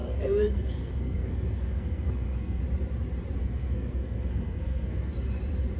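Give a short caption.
Steady low rumble inside a car's cabin, even in level throughout, with short snatches of faint speech now and then.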